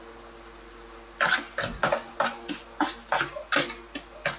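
Close-up eating sounds of a man chewing a mouthful of instant noodles: a run of about a dozen short mouth smacks and clicks, roughly three a second, starting about one and a half seconds in.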